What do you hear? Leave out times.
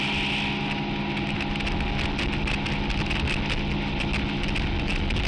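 Motorboat engine running steadily at speed, heard from aboard, under a constant rushing hiss from the churning wake and the air going by.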